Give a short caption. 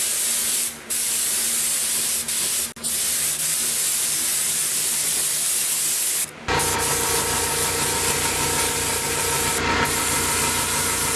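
Gravity-feed air spray gun hissing in long bursts as the trigger is pulled, spraying primer, with short breaks between passes.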